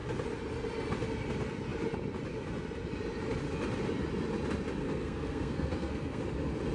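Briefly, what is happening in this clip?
Freight cars of a CSX train rolling past at speed: a steady rumble of steel wheels on rail with scattered clicks over the joints. Faint thin wheel squeals come and go.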